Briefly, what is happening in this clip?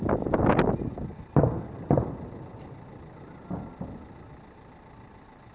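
Aerial firework shells bursting in an irregular series of sharp bangs, each trailing off in a rumbling echo.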